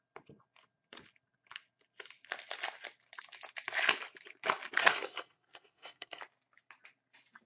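Foil wrapper of an Upper Deck Artifacts hockey card pack torn open and crinkled by hand: scattered crackles at first, a dense crinkling run in the middle, then a few more crackles.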